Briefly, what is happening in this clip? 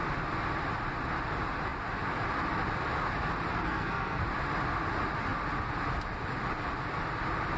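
Steady road noise inside a car cabin at highway speed: tyre rumble and wind, with no change throughout.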